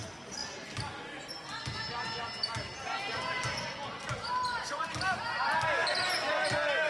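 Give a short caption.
Basketball bouncing on a hardwood court during play.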